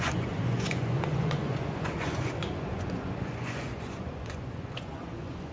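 A knife cutting a tomato held over a clay mortar, the wedges dropping in: a scatter of soft, irregular clicks and snicks, over a low steady hum.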